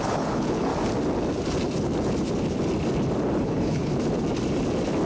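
Loud, steady wind noise buffeting the microphone of a camera carried between the skis during a fast straight downhill ski run.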